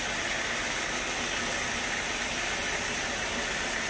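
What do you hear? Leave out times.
Band sawmill running, a steady mechanical noise that holds the same pitch and level throughout.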